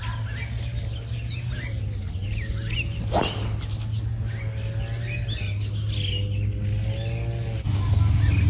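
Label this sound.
golf swing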